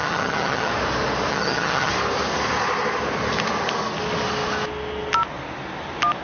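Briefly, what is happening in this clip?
Payphone keypad being dialled: a brief steady tone.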